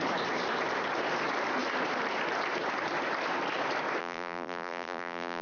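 Audience applauding: a steady round of hand-clapping that stops near the end.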